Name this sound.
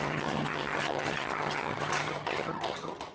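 clapping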